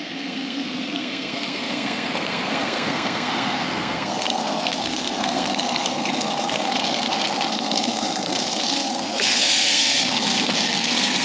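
Strips of bacon sizzling and spitting in their grease in a frying pan on a Coleman camp stove, a steady frying hiss that gets louder about three-quarters of the way through.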